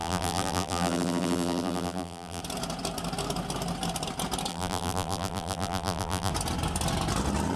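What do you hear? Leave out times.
American muscle car V8 engine running and being revved, the engine note rising and falling several times between steadier running.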